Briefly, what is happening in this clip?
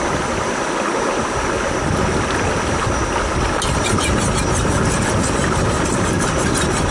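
Shallow river running over rocks.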